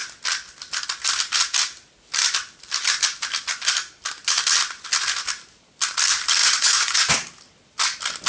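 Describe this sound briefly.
A 3x3 speed cube being turned very fast.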